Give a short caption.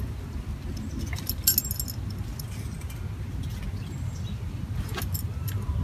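Metal ID tags on a dog's collar jingling in a few short bursts as the dog moves and snaps at bugs.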